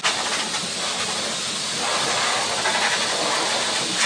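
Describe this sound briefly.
High-velocity pet dryer blowing air through its hose and nozzle onto a poodle's coat: a steady, loud rush of air that swells and shifts a little as the nozzle moves.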